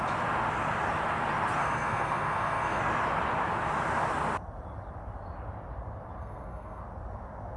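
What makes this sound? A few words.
magpie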